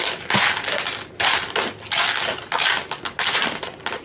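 Dry O-shaped cereal crunching and rattling on a plastic plate as a person pecks at it mouth-first, in short noisy bursts about twice a second.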